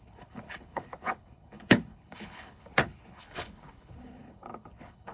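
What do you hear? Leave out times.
The interior door trim panel of a 2017 Toyota Tundra being pushed home by hand, its retaining clips snapping into the door: a series of sharp knocks and clicks.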